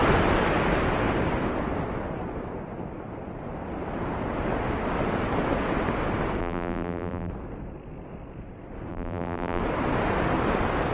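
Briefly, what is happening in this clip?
Airflow rushing over the onboard action camera's microphone on a model plane in flight.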